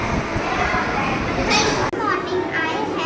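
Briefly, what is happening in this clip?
Children's voices: a child speaking, with other children chattering around.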